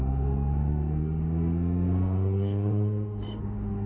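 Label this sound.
car engine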